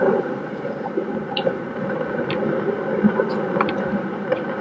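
Steady hiss of room noise in a live recording, with a few faint clicks and small knocks scattered through it. A louder blur of sound fades out in the first half second.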